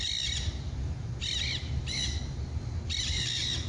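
Nanday parakeets (black-hooded parakeets) calling in four short bursts of rapid, high-pitched repeated notes, each burst under a second long.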